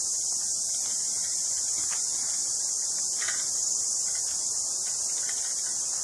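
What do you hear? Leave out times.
Steady, high-pitched chorus of insects, such as cicadas or crickets, holding one even level throughout.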